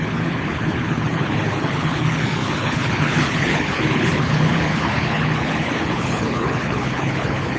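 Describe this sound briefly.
City street traffic: a steady wash of road noise from passing cars.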